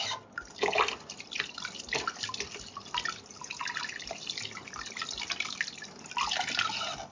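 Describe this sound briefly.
Kitchen tap water running into a stainless steel sink, splashing over a hand rinsed under the stream.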